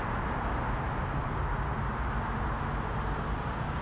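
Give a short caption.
Steady road noise of a car at highway speed: tyre and wind noise over a low rumble.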